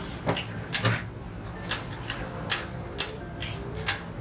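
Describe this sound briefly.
Metal spatula and knife clanking and scraping on a steel flat-top griddle as chicken is chopped and turned.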